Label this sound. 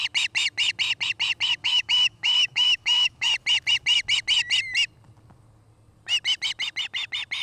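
osprey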